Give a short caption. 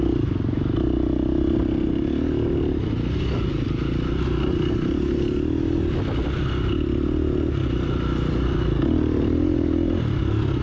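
Off-road racing motorcycle engine running hard and continuously, with occasional knocks and rattles from the bike over rough ground.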